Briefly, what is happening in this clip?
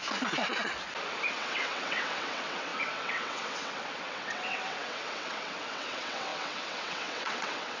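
Log fire burning in a steel fire pit.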